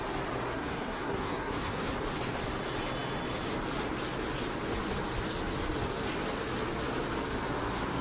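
Writing by hand: a faint run of short scratchy strokes, a few a second, as a problem is written out.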